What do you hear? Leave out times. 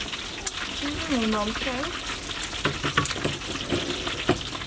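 A metal spoon stirring chili sauce and lime juice in a small glass bowl. Scattered light clicks of spoon on glass and bowls sit over a steady hiss.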